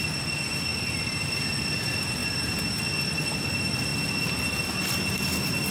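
Outdoor ambience: a steady high-pitched whine that holds one pitch throughout, over a low rumble.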